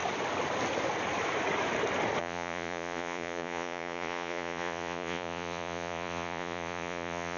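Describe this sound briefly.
Shallow, fast river rushing and splashing over rocks and stones, a steady flow of water with slow, gentle swells in loudness.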